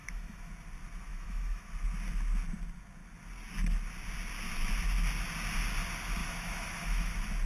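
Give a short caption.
Specialized Enduro Expert Carbon mountain bike riding fast down a dirt and gravel trail: steady tyre rolling noise and wind buffeting on the camera, broken by sharp knocks from bumps and jump landings.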